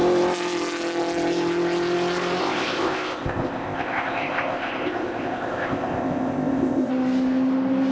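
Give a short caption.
Historic race cars passing one after another on a circuit at racing speed, their engines revving hard and rising in steps as they shift up through the gears.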